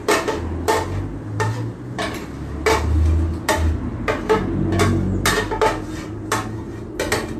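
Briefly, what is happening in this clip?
A plastic blender jar clattering and knocking against a plastic jug, a dozen or more sharp irregular knocks, as thick blended pumpkin is poured and shaken out of it.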